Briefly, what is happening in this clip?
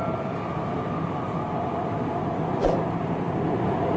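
Steady rumble and hiss inside a metro train carriage.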